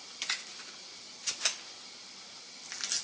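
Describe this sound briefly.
Small packet of an alcohol cleaning wipe being torn open by hand: a few light crinkles.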